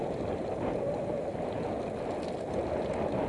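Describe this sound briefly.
Mountain bike riding downhill on a rough dirt trail: steady wind rush over the bike-mounted microphone mixed with the tyres rolling and rumbling over the ground, with occasional small clicks and rattles from the bike.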